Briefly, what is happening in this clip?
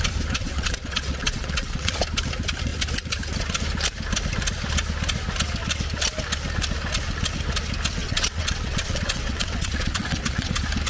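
Stationary engine running steadily, a rapid even run of firing beats over a low hum.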